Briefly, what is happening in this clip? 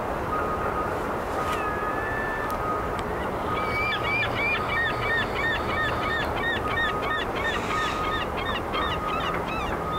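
Birds calling outdoors.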